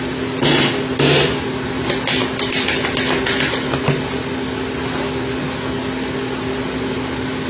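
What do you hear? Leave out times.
A deck of tarot cards handled and shuffled by hand.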